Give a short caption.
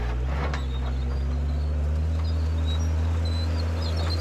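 John Deere 326D skid steer's diesel engine running under load while it pushes and spreads fill dirt. The engine note dips and recovers a few times as the machine works.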